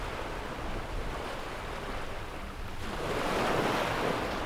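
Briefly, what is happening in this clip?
Sea waves washing up on a beach.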